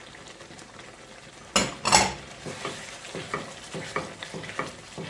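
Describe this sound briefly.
A pot of curry sizzles faintly.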